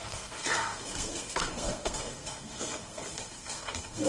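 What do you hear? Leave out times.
Wooden chess pieces clacking down on boards and chess clock buttons being pressed: a scatter of sharp clicks and knocks.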